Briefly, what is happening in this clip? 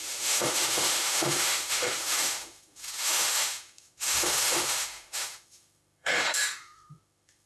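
Plastic oven roasting bag crinkling and rustling in bursts as hands pull and tear it open around a cooked chicken, with some clatter from the wire rack and metal baking tray beneath.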